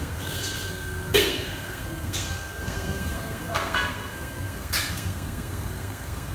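Busy commercial kitchen: a steady low rumble of extraction fans with a thin steady whine above it, broken by several sharp clanks of metal pans and utensils, the loudest about a second in.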